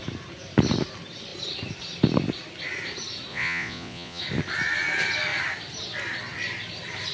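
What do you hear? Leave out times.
Animal calls.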